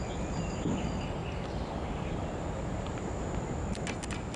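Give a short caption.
Outdoor riverside ambience: a continuous high insect drone and scattered bird chirps over a steady background hiss.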